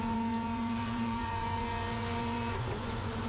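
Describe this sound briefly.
Mazda RX-8's two-rotor Renesis rotary engine, breathing through a long-tube exhaust, pulling under load, its note rising slowly.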